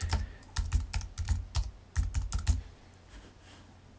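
Typing on a computer keyboard: a quick run of about a dozen key presses lasting some two and a half seconds, then the typing stops.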